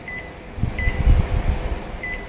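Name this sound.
printer control panel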